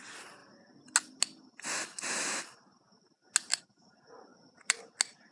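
Garden hose spray nozzle worked by its trigger: several sharp clicks and short bursts of water spray, one about one and a half seconds in and another starting near the end.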